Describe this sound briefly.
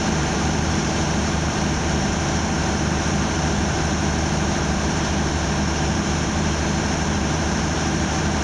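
Diesel locomotive idling steadily, a low engine drone with several steady tones, beside the coupling being worked.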